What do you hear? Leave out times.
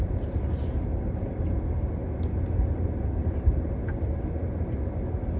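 Steady low hum in a car cabin, with faint scattered clicks and smacks of a mouthful of Frosty eaten off a spoon.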